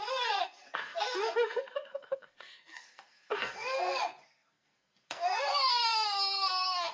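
Babies laughing in short bursts, then one long squealing laugh about five seconds in that falls slightly in pitch.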